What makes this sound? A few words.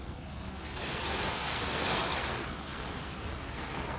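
waves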